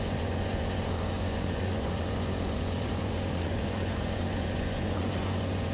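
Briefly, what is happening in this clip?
ATV engine running at a steady, unchanging speed while riding, with wind and terrain noise over it.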